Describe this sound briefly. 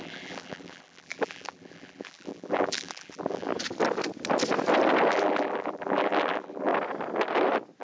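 Footsteps crunching and scuffing on loose rock and scree.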